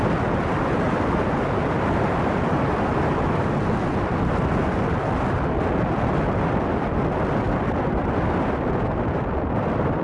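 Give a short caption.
A car driving at speed: a steady rumble of tyre, road and wind noise, heard from inside the car.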